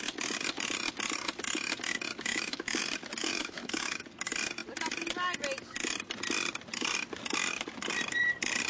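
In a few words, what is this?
bicycle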